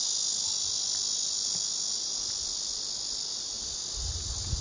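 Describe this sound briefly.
Dense insect chorus: a loud, steady high-pitched buzz.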